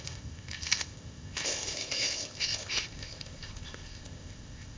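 Plastic scoop rattling and scraping through dry dog kibble in a plastic container: faint scattered clicks of pellets with a short rustle about two seconds in.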